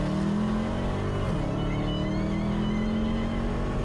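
Muscle car's engine pulling hard under acceleration, heard from inside the cabin: its pitch climbs, drops at a gear change about one and a half seconds in, then climbs again.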